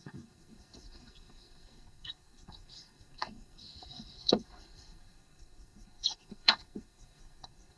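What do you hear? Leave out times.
Barn owl nest box: faint scratching and shuffling on the box litter as the adult owl shifts over its eggs and newly hatched owlet, with a few sharp clicks.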